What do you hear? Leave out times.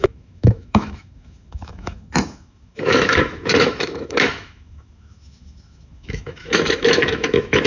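Hard plastic parts of a spill-proof coolant funnel kit being handled.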